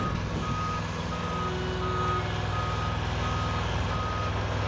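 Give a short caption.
Diesel engines of a dump truck and an asphalt roller running steadily.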